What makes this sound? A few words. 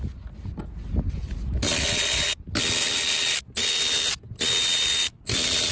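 spray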